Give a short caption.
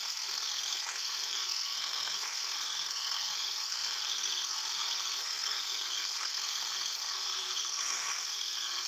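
Angle grinder with a cutting disc running under load, cutting into a refrigerator compressor's metal casing in a steady, unbroken high whine.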